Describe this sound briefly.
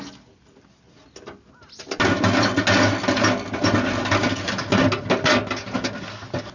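Titanium wood-stove parts, a metal firebox and stovepipe, being handled over gravel.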